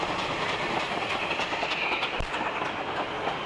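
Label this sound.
steam train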